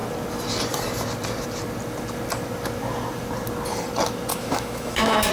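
A person eating from a bowl: scattered light clicks of metal chopsticks against a stainless steel bowl, with louder eating sounds from the mouth about four and a half seconds in.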